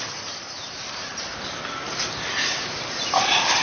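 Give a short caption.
Small fire of dry twigs and leaves being lit and tended under a wok: rustling and crackling.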